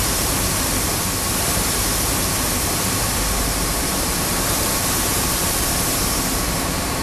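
Steady, loud rushing hiss with a low rumble and a faint steady whine, the ambience of pressurised pipework and machinery. It fades in at the start and holds even throughout.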